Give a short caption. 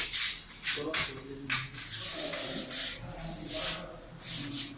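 Clicks, rattles and rubbing as the metal ring handles and lock of a glass-fronted wooden cabinet are worked and one door is pulled open.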